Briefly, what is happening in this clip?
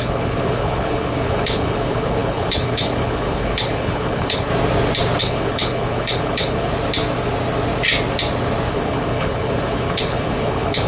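Short, sharp clicks at an irregular pace, about twenty in all, some coming in quick runs of two to four, over a faint steady hum.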